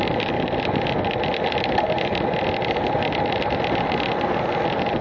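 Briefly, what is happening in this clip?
Wind rushing over the microphone of a Garmin VIRB action camera on a road bicycle at about 20 to 28 mph, mixed with the hum of tyres on tarmac. It runs steadily, with a few sharp ticks here and there.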